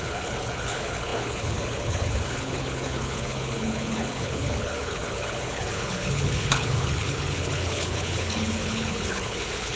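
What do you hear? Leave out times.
Food sizzling in a steel wok over a gas burner, with a few sharp metal clinks of the utensils against the wok. A low drone runs underneath.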